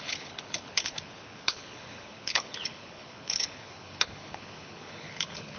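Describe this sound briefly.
Irregular metallic clicks and clinks as vise grips (locking pliers) are clamped and worked on a 2005 Cadillac DeVille's front brake caliper to press the caliper piston back, metal tapping on metal.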